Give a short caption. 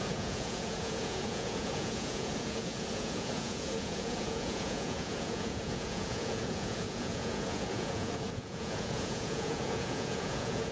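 Narrow-gauge steam train hauled by the 1914 steam locomotive 99 6101, heard running from a carriage window: a loud, steady running noise of the coaches and locomotive with a constant hum. It dips briefly a few times.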